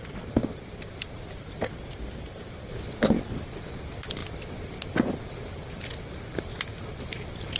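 Small plastic parts of a Bandai Mobility Joint Gundam figure being handled and pressed together: faint, scattered clicks and taps, the sharpest about three and a half seconds in.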